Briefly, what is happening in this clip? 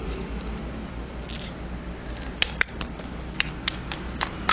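Small plastic toy figurines clicking and tapping on a wooden floor as they are handled, over a steady low hum.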